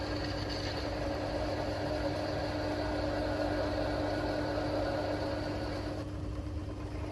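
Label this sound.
lathe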